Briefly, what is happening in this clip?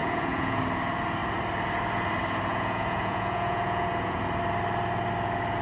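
Diesel engine of a log-laden Iveco truck working hard as it climbs under load.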